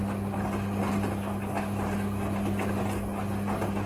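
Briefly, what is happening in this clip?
Front-loading washing machine tumbling a load of wet clothes in the wash: a steady motor hum with the swish and soft knocks of laundry falling in the drum.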